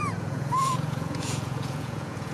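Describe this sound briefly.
Baby macaque picking and tearing at a split green coconut husk: scratchy rustles and clicks of the dry fibres.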